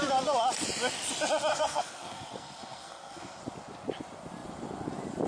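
Spectators' voices shouting, with a quick run of short repeated calls near the two-second mark. After that only a faint, steady outdoor background with a few soft knocks remains.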